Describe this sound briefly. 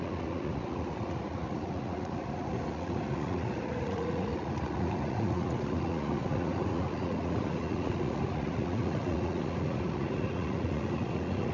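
Steady hum of road traffic and city noise.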